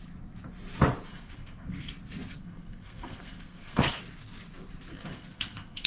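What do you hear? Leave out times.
Scattered knocks, clinks and rustling of tools and gear being handled.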